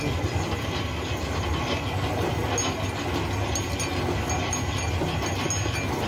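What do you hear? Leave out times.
Portable line-boring machine re-boring the worn pivot bore of a JCB bucket: the boring bar turns steadily in the bore, giving a steady mechanical rumble with scattered clicks and rattles.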